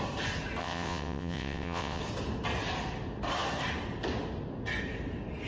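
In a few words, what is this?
plastering trowel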